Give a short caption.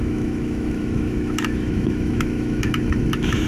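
A steady motor hum throughout.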